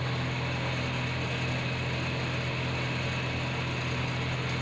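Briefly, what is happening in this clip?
Kinnow orange washing, waxing and grading machine running: a steady mechanical noise with a strong low hum.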